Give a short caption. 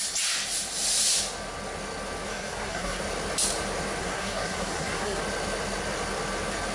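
EMD diesel locomotives, a GP38 leading an SD40-2, running at low speed, their engines rumbling steadily and growing louder as they draw near. Two hisses of compressed air.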